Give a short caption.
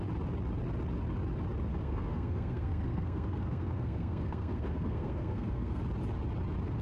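Steady road noise of a car driving at highway speed: a constant low hum with a rush of tyre and wind noise, unchanging throughout.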